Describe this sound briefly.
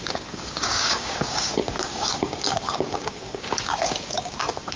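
Close-miked eating of cotton candy: a person's mouth chewing and biting, a dense run of short mouth clicks and smacks.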